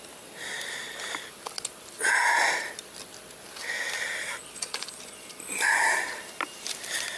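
A person breathing hard close to the microphone: five audible breaths about one and a half to two seconds apart, the loudest a little before the halfway point, with a few faint clicks from handling in between.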